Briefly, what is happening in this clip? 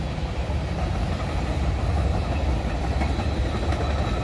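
Norfolk Southern freight train running past at track speed: a steady rumble of steel wheels on the rails with clickety-clack from the passing cars.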